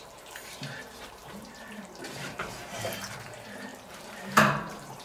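A wooden spatula stirring chunky goulash with potatoes and broth in a cast-iron Dutch oven: soft wet scraping and squelching, with a louder clack against the pot about four and a half seconds in.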